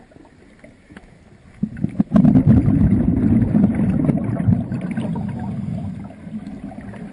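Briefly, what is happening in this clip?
Exhaled air bubbling out of a scuba diver's regulator underwater.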